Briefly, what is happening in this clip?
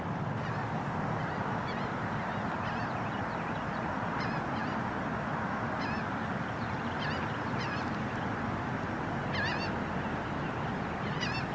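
Birds calling in short, sharp, falling cries over a steady background wash.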